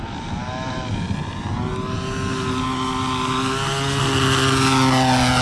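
Engine and propeller of a radio-controlled Yak 54 model aerobatic airplane droning steadily as it makes a low pass. It grows louder as the plane comes near and is loudest about four and a half seconds in.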